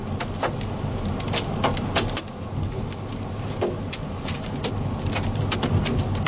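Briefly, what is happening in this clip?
Heavy storm rain pelting the chase vehicle, a dense hiss packed with sharp individual impacts.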